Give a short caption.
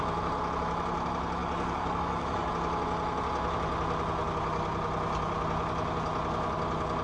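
County tractor's diesel engine running steadily under load while pulling a plough, heard from inside the cab.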